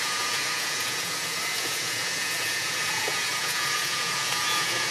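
Steady outdoor background hiss with a faint, steady high tone running through it. Nothing sudden stands out.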